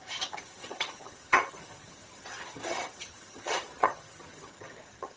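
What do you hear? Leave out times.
Hand tools clinking and tapping on metal in scattered light strikes.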